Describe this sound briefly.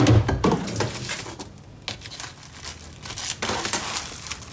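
Soft handling clicks and taps over a low steady hum as raw beef slices are rolled around vegetable sticks.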